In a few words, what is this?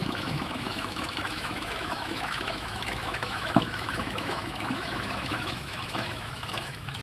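rooster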